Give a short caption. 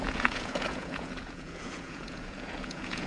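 Mountain bike rolling down a bare rock slab: a steady low rumble of the tyres on the rock, small rattles and clicks from the bike, and wind on the microphone.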